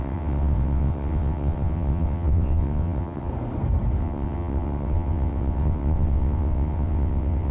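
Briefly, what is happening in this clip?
Steady road noise heard from inside a car cruising at highway speed: tyre and engine noise.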